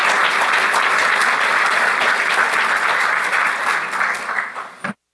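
A small audience applauding, the clapping thinning a little toward the end. It cuts off suddenly a little after four and a half seconds in, leaving dead silence.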